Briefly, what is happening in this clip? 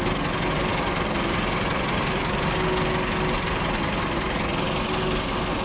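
1942 Fordson Model N's 4.4-litre four-cylinder petrol/TVO engine running steadily under load, pulling a two-furrow trailed plough through the ground.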